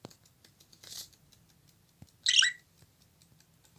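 Budgerigar giving one short, harsh chirp about two and a half seconds in, amid a few faint ticks.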